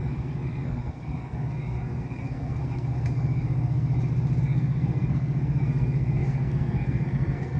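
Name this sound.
train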